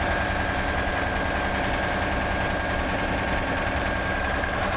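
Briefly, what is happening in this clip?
Škoda RTO fire truck's diesel engine running steadily as the truck drives, heard from inside the cab, with engine tones that shift slowly.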